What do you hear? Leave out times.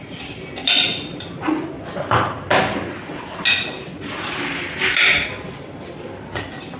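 Metal parts of a stainless steel lever door handle set, handles and backplates, being handled and fitted together. They knock and clink irregularly, about a dozen times.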